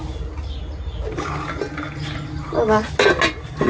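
Aluminium lid set down onto an aluminium cooking pot: a metal-on-metal clatter of a few ringing clinks about three seconds in, with another clink just before the end.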